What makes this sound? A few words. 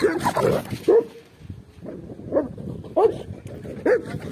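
dog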